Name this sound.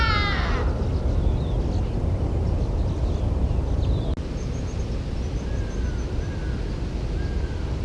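bird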